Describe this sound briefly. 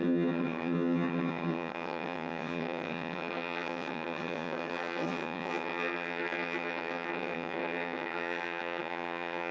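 Construction machinery running: a steady engine drone with several held tones.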